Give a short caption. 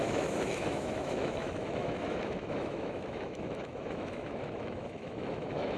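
Mountain bike rolling along a gravel track: a steady crunch of the tyres on loose stones, with small clicks and rattles from the bike throughout.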